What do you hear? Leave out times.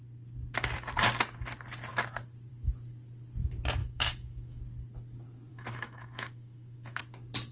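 Baked polymer clay tiles clicking and tapping against one another and their container as they are picked through: scattered, irregular light clicks.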